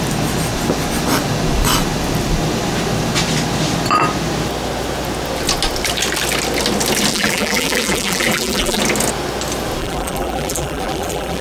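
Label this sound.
water tap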